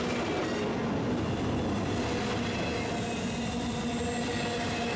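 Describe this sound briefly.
Double-stack intermodal container train rolling past at close range: a loud, steady rumble of well-car wheels on rail, with steady squealing tones from the wheels.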